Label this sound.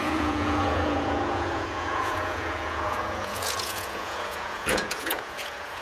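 vehicle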